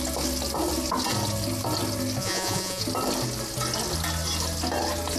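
Chopped garlic and shallots sizzling in hot oil as they are stir-fried, with several sharp clicks of the stirring utensil against the pan.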